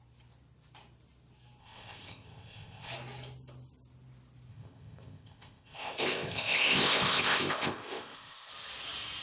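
Corded drill spinning over a 1959 Mitsubishi Silver Pigeon's 125cc four-stroke engine by its crank to start it after a shot of ether. Quieter rattling at first, then a loud clattering burst of about two seconds from about six seconds in, fading near the end.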